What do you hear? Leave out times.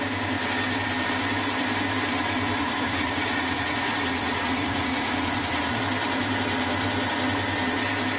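Milling machine running steadily as an end mill cuts a 3/8-inch bore into a model lathe tailstock casting, a continuous mechanical hum with an even low pulse.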